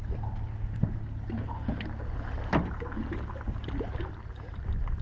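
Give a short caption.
Water lapping against a small boat's hull with a steady low rumble of wind on the microphone, broken by scattered knocks and clicks while a hooked trout is played to the landing net.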